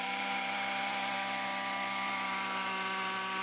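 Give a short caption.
Radio-controlled gas helicopter's Zenoah 23cc two-stroke petrol engine and rotors running steadily in flight, a constant buzzing drone.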